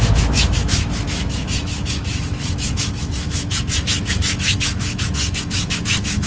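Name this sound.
foot scrubber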